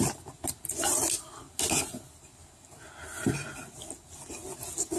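Nylon 550 paracord being pulled through a loop on a braiding jig: short rubbing swishes of cord against cord, several quick ones in the first two seconds, then a faint last one about three and a half seconds in.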